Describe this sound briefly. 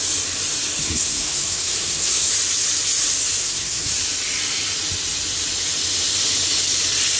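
Margarine sizzling as it melts in a hot wok.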